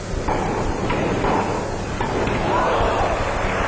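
Tennis ball struck by rackets four times in a rally, the knocks irregularly spaced, followed about halfway through by spectators applauding.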